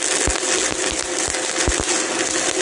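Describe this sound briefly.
Stick-welding arc of a 1/8-inch E7018 electrode laying a vertical-up filler pass on steel plate: a steady crackling sizzle dotted with sharp pops, over a steady tone.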